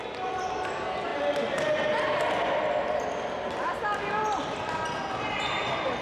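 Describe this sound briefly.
Handball match sounds echoing in a large sports hall: a handball bouncing on the wooden court.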